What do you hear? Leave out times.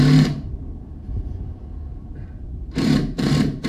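Cordless drill driving screws into a wooden post in short bursts of its motor: a few light clicks first.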